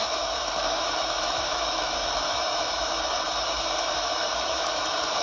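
Luiton LT-298 CB radio's speaker giving out a steady hiss of static, with no station coming through.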